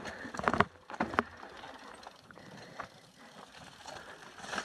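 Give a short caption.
Mountain bike clattering over a rocky, rooty trail: tyres crunching on loose stones, with fast, irregular knocks and rattles from the bike.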